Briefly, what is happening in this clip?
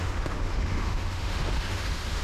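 Wind rushing over the microphone and skis scraping and hissing over packed snow during a run down a groomed slope, the noise surging and easing with the turns.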